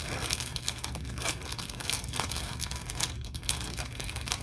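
Plastic packaging being crinkled and torn open by hand: an irregular run of rustling crackles.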